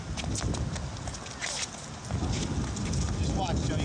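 Scattered sharp taps of a soccer ball being kicked and sneakers striking a hard court surface, over steady wind rumble on the microphone.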